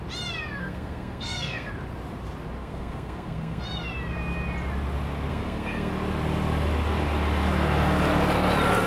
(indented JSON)
{
  "title": "Jivalino, Koto island - Small tribes",
  "date": "2014-10-29 14:32:00",
  "description": "Small tribes\nZoom H2n MS +XY",
  "latitude": "22.04",
  "longitude": "121.57",
  "altitude": "31",
  "timezone": "Asia/Taipei"
}